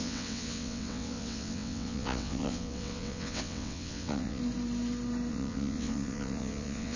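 An engine running steadily with a low hum, over a crackly noise, with a few sharp knocks between about two and four seconds in.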